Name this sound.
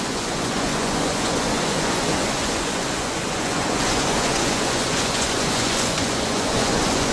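wind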